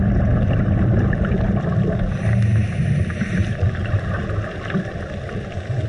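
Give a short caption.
Scuba diver breathing through a regulator, heard underwater.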